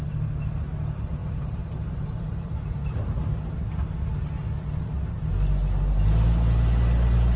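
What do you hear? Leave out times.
1975 AM General DJ-5D postal Jeep's engine running steadily as it is driven down a hill, heard from inside the cab.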